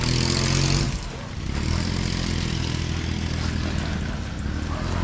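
An engine running steadily at a constant speed, its sound cutting off suddenly near the end.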